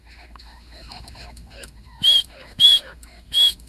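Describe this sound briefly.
Female grey francolins calling: a run of faint, quick falling notes.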